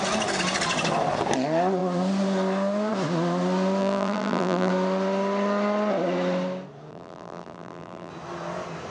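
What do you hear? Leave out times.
Rally cars at full throttle on a special stage, one after another, engines revving hard and climbing in pitch through the gears with quick drops at each upshift.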